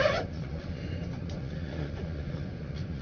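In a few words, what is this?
zipper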